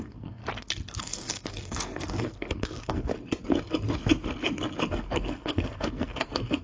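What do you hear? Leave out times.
A person eating close to the microphone: continuous chewing with crunches and wet mouth clicks.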